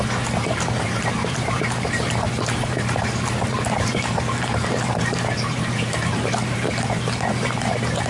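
A dog gnawing on a rawhide bone: faint, irregular clicks and crunches of teeth on rawhide, with one sharper crack about four and a half seconds in.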